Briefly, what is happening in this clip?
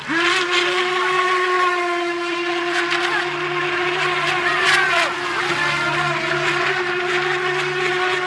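Two radio-controlled model racing boats running at speed.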